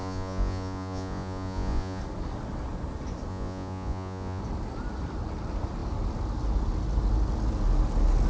In the summer the cycle road surrounding Chuncheon is very well used. Some stretches of the course are elevated wooden paths that run over the water around a series of low cliffs.
Chuncheon, Gangwon-do, South Korea, 19 July 2015, 17:00